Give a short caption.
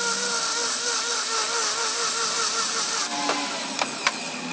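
Electric angle grinder with an abrasive cut-off disc cutting through rusty steel bar: motor whine over a harsh grinding hiss, the pitch wavering as the disc bites.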